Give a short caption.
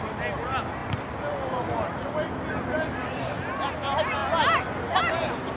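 Distant voices of players and spectators around a soccer field: scattered chatter and calls.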